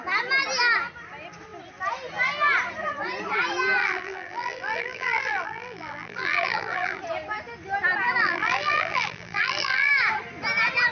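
A group of children and girls calling out and chattering at play, several high voices overlapping in bursts, loudest about nine and a half seconds in.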